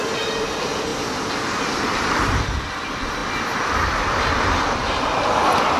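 JR Central 315 series electric train pulling away from the platform, its running noise heard as it moves off down the line, mixed with road traffic noise.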